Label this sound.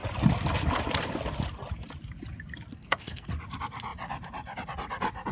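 dog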